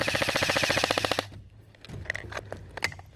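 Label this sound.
airsoft gun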